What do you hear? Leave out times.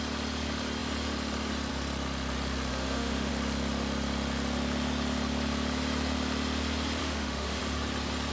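Quad bike (ATV) engine running steadily under light throttle as it rolls along.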